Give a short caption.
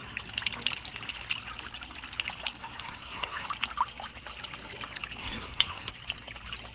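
Water trickling and splashing steadily into an aquaponics fish tank from the pump's return pipe, with many small droplet plinks on the surface.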